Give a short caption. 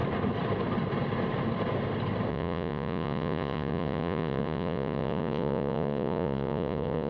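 Cessna 172's piston engine and propeller running steadily at low power as the plane lands and rolls out, heard from inside the cabin.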